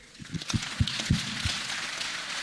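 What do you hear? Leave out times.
Audience applauding.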